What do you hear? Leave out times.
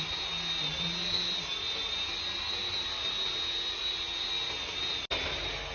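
Hand-held electric power tools sanding and planing the edge of a solid ironwood slab, in several short takes.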